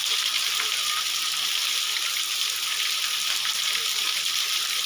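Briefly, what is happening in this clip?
Steady rain falling on a wet paved alley: a constant hiss of drops with many small spattering ticks.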